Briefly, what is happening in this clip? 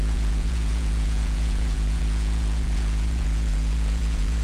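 Kartar groundnut thresher, driven by a tractor engine, running at full speed while groundnut plants are fed in: a loud, steady, low machine drone with the rushing hiss of the threshing drum and blower.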